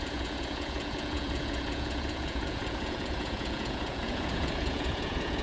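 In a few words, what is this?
tractor engine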